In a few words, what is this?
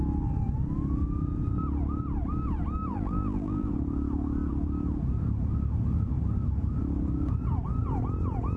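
police siren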